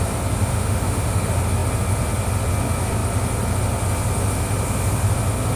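Steady low hum with a faint even hiss, unchanging throughout: background room noise.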